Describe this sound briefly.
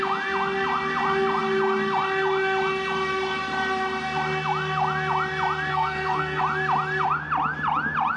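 Police vehicle siren in a fast yelp.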